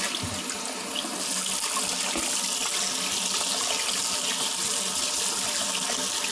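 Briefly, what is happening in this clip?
Kitchen faucet running in a steady stream into a water-filled metal strainer set in a bowl, as hands rinse pieces of embroidery under the flow.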